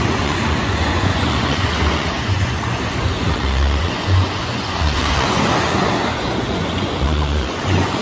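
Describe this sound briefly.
Steady rush of sea water, with wind gusts buffeting the microphone in uneven low rumbles.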